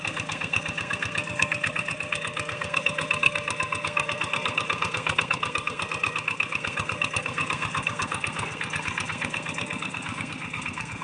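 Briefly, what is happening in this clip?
Single-cylinder diesel engine of a two-wheel walking tractor running steadily under load with a rapid, even firing beat, as its cage wheels and levelling board work through a flooded paddy.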